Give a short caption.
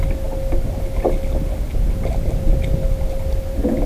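Wind rumbling on the microphone over water lapping at a canoe, with a few light knocks of the paddle and gear against the hull and a faint steady hum underneath.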